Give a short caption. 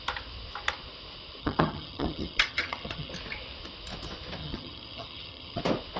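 Scattered clinks, clicks and knocks of hand tools and metal parts being handled in an engine bay.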